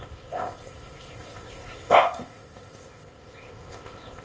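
A dog barking in the background: a faint bark about half a second in, then a louder, sharper bark about two seconds in.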